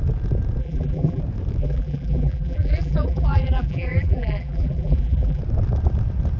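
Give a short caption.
Wind buffeting the microphone in a steady low rumble, high up on a parasail.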